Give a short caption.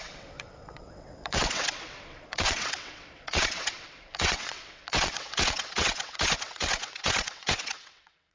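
G&G GPM1911 CP gas blowback airsoft pistol firing in strings of quick shots, each shot a sharp crack from the cycling slide.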